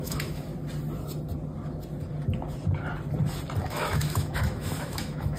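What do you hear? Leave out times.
A Nova Scotia duck tolling retriever and a puppy play-wrestling: quiet scuffling of paws on a mat and wood floor.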